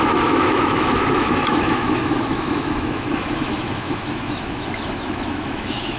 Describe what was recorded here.
Primeiro comboio. Manha. Nagozelo do Douro. Mapa Sonoro do Rio Douro. First morning train. Nagozelo do Douro. Douro River Sound Map